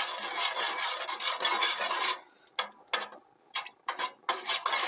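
Metal spoon stirring and scraping around the bottom of a metal pot of milk, a steady rasping swish. About two seconds in the stirring pauses for roughly two seconds, broken by a few light clicks, then starts again.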